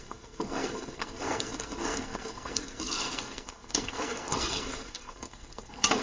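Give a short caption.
Metal ladle stirring and scraping a thick spice masala frying in oil in a metal pot, with a steady sizzle under repeated scrapes.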